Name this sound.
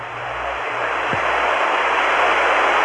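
radio static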